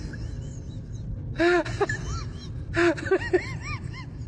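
A person's voice in a few short bursts, rising and falling in pitch, with a few seconds between the first bursts, over steady low background noise.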